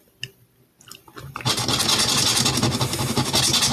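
A flat metal tool scraping the latex coating off a scratch-off lottery ticket in quick, rapid strokes, starting about one and a half seconds in after a couple of faint clicks.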